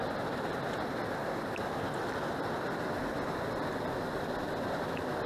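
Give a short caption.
Steady, even rushing noise of wind and moving river water, with a few faint ticks.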